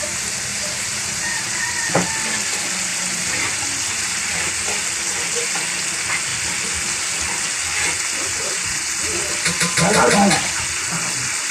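Sliced carrots, kikiam and meat sizzling steadily as they stir-fry in a metal wok. A single knock of the metal ladle comes about two seconds in, and near the end the ladle scrapes and clicks quickly against the pan.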